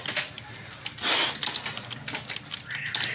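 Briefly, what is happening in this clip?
Computer keyboard keys struck one at a time at a slow, uneven beginner's pace, over a steady low hum.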